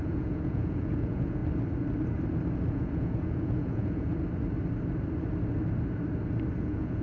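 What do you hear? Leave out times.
Steady, loud cabin noise of a Boeing 737-800 descending: a constant rumble of its CFM56 engines and airflow with a steady low hum. It is picked up through a window-mounted camera whose loose suction-cup mount makes the sound poor.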